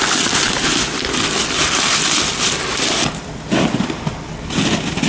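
Footsteps crunching and rustling through dry leaf litter and patches of snow, in an uneven series with short pauses.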